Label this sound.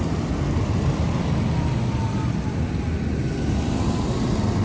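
tractor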